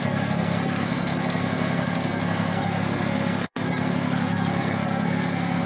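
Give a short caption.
Compact tractor's engine running steadily at low, even speed while it pulls a pipe-laying plough through turf.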